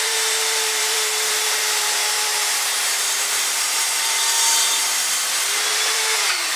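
Evolution R185 CCSL 1200-watt circular saw with its TCT multi-material blade cutting through 3/4 inch exterior plywood, a steady motor tone under the hiss of the cut, with a vacuum cleaner running on the dust port. The motor's pitch drops near the end.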